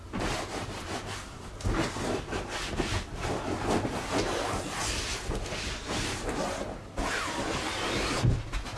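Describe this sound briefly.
Sponge wiping and scrubbing over the PVC tube of a Seahawk 2 inflatable boat.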